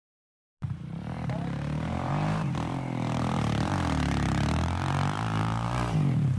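About a second of silence, then a Kawasaki KLX140L dirt bike's single-cylinder four-stroke engine revving up and down repeatedly as the bike slides through snow. The revs are highest just before the end, then drop.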